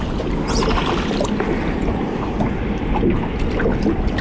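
Small waves lapping and trickling against the hull of a drifting boat, a steady low wash broken by scattered small splashes and knocks.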